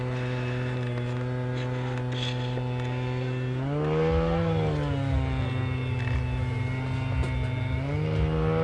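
A small engine running at a steady idle, briefly revved up and back down about halfway through, then raised again near the end.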